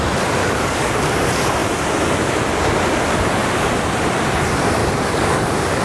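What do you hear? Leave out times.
Ocean surf breaking on the rocks, a steady, loud wash of wave noise, with wind buffeting the microphone.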